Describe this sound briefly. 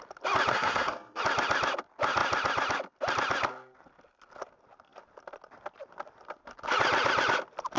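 Airsoft rifle firing full-auto bursts.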